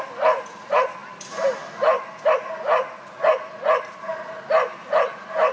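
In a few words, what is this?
dog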